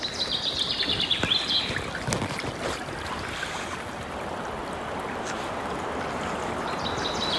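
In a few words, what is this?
songbird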